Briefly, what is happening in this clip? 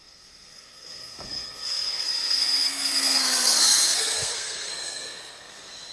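Radio-controlled EL-39 model jet flying past.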